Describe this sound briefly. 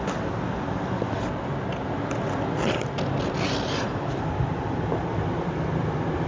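Cardboard shipping box being opened by hand, with scraping and rustling as the flaps are worked and pink crinkle-paper filler is pulled out.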